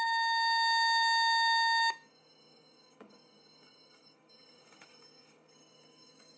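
Loudspeaker driven by a home-built intruder alarm panel's tone generator, sounding a steady single-pitched tone that cuts off suddenly about two seconds in. The tone stops when it should keep going after the system is set, a fault the builder puts down to the unfinished programming.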